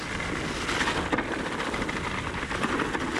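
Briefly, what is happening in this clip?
Trail-riding noise on an electric mountain bike: wind rumbling on the microphone and tyres running over dirt, with scattered knocks and rattles from rough ground.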